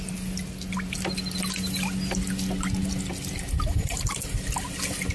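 Water trickling and dripping from a raised anco lift net, with scattered small ticks and a few soft low knocks about three and a half seconds in.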